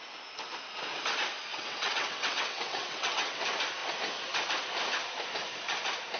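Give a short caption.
A train passes on the adjacent track.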